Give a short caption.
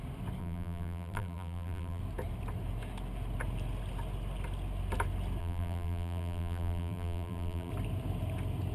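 Water lapping against a kayak's hull on choppy water, with wind on the microphone and a few sharp knocks.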